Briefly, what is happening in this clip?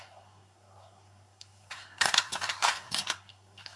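Ice cubes clinking and clattering as they are grabbed by hand and dropped into a hollowed-out watermelon.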